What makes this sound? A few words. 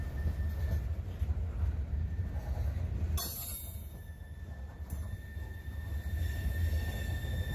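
freight train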